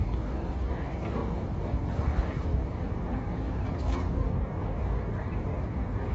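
Small waves lapping on a sandy lakeshore, a steady wash of water with a low rumble underneath.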